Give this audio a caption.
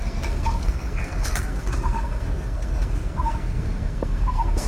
Soundscapes > Nature
Chim Chiều 2026.01.16 14:35 - Birds Afternoon
Birds afternoon. Record use iPhone 7 Plus smart phone 2026.01.16 14:35
afternoon, bird, nature